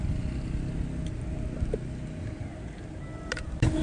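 Low, steady rumble of a motor vehicle engine going by, with two sharp clicks near the end.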